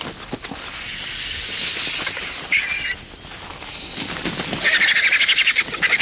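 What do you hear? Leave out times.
Vultures squabbling at a carcass, a lappet-faced vulture among the smaller vultures, giving a series of short harsh squawks.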